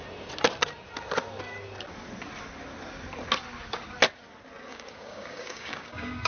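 Skateboard on concrete: the wheels roll with a low rumble, broken by several sharp clacks of the board popping and landing, the loudest a little past the middle.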